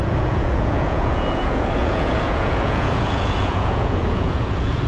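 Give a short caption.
Steady road and engine noise from a moving vehicle under way, with a heavy low rumble.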